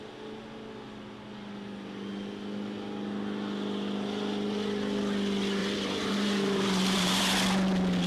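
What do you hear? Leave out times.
Car engine held at high revs in a burnout, over a wide hiss of spinning-tyre noise.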